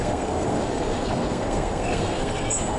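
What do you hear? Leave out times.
Steady rushing wind and road noise from a camera travelling along a road.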